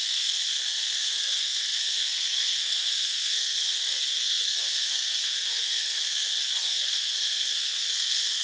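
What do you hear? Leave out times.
Steady high-pitched insect chorus: an even, unbroken hiss with one strong ringing band.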